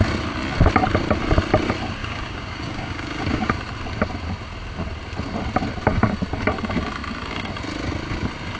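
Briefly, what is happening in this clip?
Husqvarna dirt bike's engine running and surging with the throttle on a rough trail, with frequent knocks and rattles as the bike goes over rocks and ruts.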